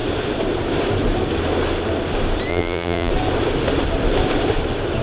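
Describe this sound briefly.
Water splashing and churning as Asian elephants wade through a river, a steady rushing noise.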